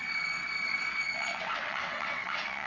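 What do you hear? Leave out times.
Waterslager canaries singing: long held whistled notes.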